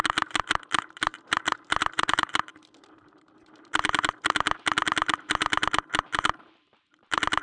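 Paintball marker firing rapid strings of shots, about ten a second, in three bursts: a long one of about three seconds, another of about two and a half seconds from a little before the middle, and a short one starting near the end.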